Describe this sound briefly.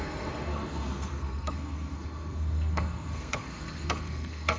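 Steady rumble of road traffic.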